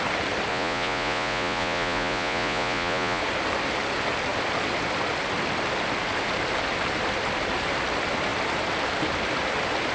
Farmland irrigation waterways, The sound of water
Zoom H2n MS + XY
Taitung City, 東51鄉道